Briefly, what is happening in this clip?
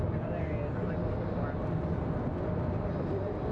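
Steady outdoor street noise: a continuous rumble of traffic with a constant hum held throughout, and faint voices in the background.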